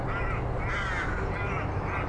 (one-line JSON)
{"title": "Monasterboice Cemetary and High Crosses, Co. Louth, Ireland - The Sunken Hum Broadcast 128 - Crows at Monasterboice High Crosses and Round Tower - 8 May 2013", "date": "2013-05-07 15:41:00", "description": "We stopped by to see the high crosses at Monasterboice. The crow babies were calling for food all around. I sat down inside the ruins of an old church to record them. Later, when I told my friend about it, she said I'd been sitting just next to her dad's grave.\nThis is the 128th Broadcast of The Sunken Hum, my sound diary for 2013.", "latitude": "53.79", "longitude": "-6.42", "altitude": "101", "timezone": "Europe/Dublin"}